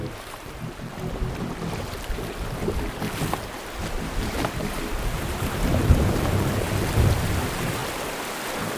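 River water rushing and splashing, growing louder toward the middle, with a few light knocks.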